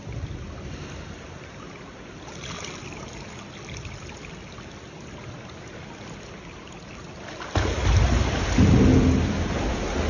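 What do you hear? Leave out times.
Swimming-pool water splashing and sloshing right at the microphone at water level, with a swimmer in fins kicking and stroking down the lane.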